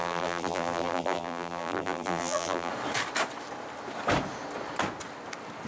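SUV doors being opened and shut: a series of latch clicks and knocks, the loudest a heavy door thump about two-thirds of the way in.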